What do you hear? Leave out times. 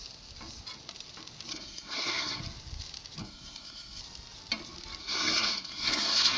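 Burger patties sizzling on a charcoal grill grate.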